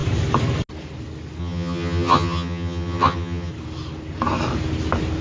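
Knife slicing red chillies on a wooden cutting board: two sharp knocks about a second apart, then a run of lighter taps near the end. A brief stretch of wok sizzle comes first, cut off suddenly about a second in.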